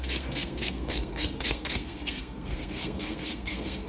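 Nail buffer block scrubbing back and forth over an acrylic-gel fingernail, a fast, even run of faint scratchy strokes, about five a second, with a brief pause about halfway through.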